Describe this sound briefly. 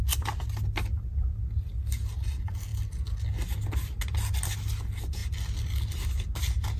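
Small craft scissors snipping around the edge of a paper cut-out: short snips in irregular clusters, over a steady low hum.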